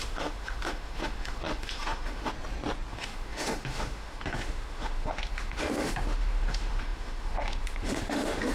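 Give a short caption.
Close-miked noodle eating.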